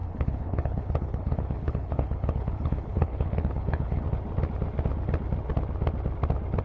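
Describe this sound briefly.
Harley-Davidson Forty-Eight's air-cooled V-twin running through a Vance & Hines aftermarket exhaust: a steady, loud rumble of rapid exhaust pulses that holds even, with no revving up or down.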